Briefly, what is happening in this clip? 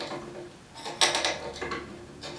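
Knife blade paring and scraping wood in irregular short strokes, cutting back the raw tenon end left showing where the foot rest enters the chair leg.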